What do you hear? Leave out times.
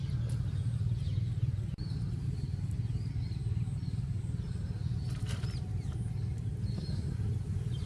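A steady low rumble.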